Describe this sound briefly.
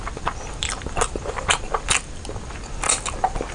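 Close-miked eating sounds: wet chewing and biting of curried meat torn from the bone and eaten by hand, with irregular sharp clicks and crunches and a few louder snaps.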